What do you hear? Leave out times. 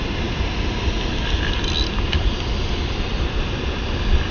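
Steady rushing of water pouring over a low-dam spillway, with a gusty low rumble of wind on the microphone.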